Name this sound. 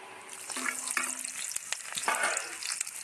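frying food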